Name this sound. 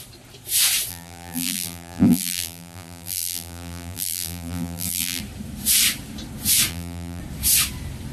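broom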